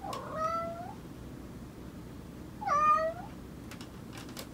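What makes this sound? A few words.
cat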